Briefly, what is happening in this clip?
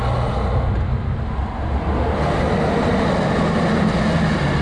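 City street traffic: a steady wash of cars and other vehicles passing.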